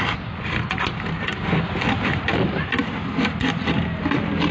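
Scissors snipping through a thin clear plastic water bottle: a run of irregular sharp snips and crackles of the plastic.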